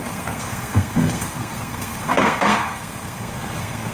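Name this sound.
kitchen items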